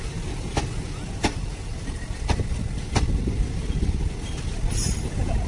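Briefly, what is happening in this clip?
Indian Railways passenger coaches rolling past: a steady low rumble of wheels on track, with sharp clanks now and then as the wheels cross rail joints.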